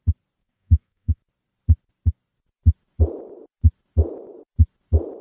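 Heart sounds heard through a stethoscope: three normal beats, each a lub-dub pair about one a second. From about two and a half seconds in, each second sound (S2) is followed by a fading, decrescendo murmur in early diastole, the typical murmur of aortic regurgitation.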